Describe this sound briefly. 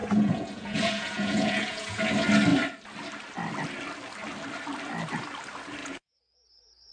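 Toilet flushing.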